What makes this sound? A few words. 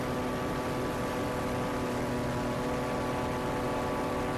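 hovercraft engine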